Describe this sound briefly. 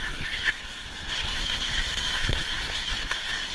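Fast, muddy river water rushing and gurgling around a whitewater kayak as it is paddled downstream, with a few low knocks from the paddling.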